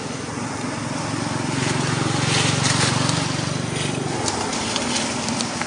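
A low rumble that swells about two seconds in and fades out by about four and a half seconds, over faint rustling and ticks.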